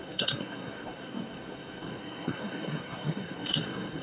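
Two quick double clicks from a computer mouse, one pair about half a second in and another near the end, with near silence between them.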